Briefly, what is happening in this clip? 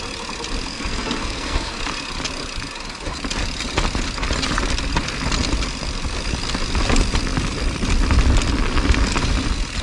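Mountain bike descending a steep dirt trail: tyres running over loam, with the chain and frame rattling and clicking over bumps.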